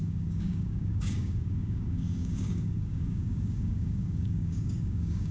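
A steady low rumble throughout, with a few short slurps as noodles are eaten, about a second in, midway and near the end.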